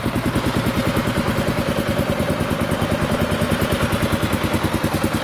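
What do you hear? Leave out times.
Kawasaki KLR650's 651cc liquid-cooled, carbureted single-cylinder engine idling with an even firing beat through its FMF Powerbomb exhaust.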